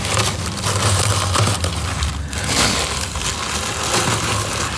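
Old, brittle plastic wrapping crinkling and crackling as it is worked loose by hand, with two sharp clicks a little over a second in.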